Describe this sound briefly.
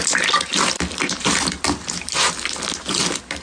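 Hands squeezing and kneading soft slime in a bowl: a dense run of wet squelching clicks and small pops.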